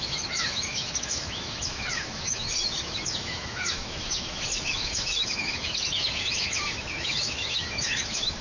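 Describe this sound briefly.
A chorus of many small birds chirping and twittering.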